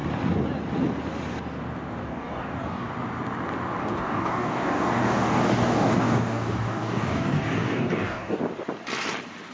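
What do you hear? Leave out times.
Old cars driving past on a street.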